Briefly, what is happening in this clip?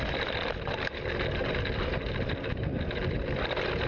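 Mountain bike rolling fast down a dirt track: tyres rumbling over gravel and wind buffeting the camera microphone, with short knocks and rattles as the bike and its suspension fork take bumps.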